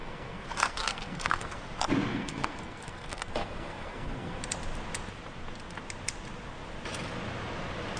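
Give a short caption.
Small steel valvetrain parts clicking and clinking as they are picked out of a plastic tray and set one by one onto an engine's cylinder head, irregular light metallic taps over a steady background hiss.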